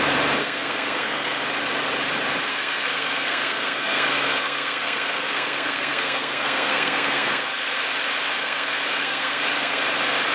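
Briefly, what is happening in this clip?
Motorboat engine running steadily at an even pace, a constant low hum, over a steady rush of water.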